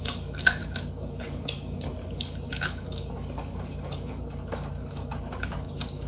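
Close-up eating sounds: scattered small clicks and smacks of chewing seafood and of fingers picking at crab legs in a foil pan.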